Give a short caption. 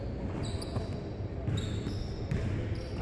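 Basketballs bouncing on a hardwood gym floor, with sneakers squeaking on the court in several short, high chirps.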